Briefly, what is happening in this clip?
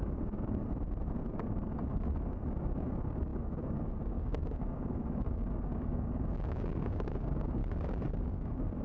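Steady road and engine noise of a moving vehicle, heard from inside the cabin.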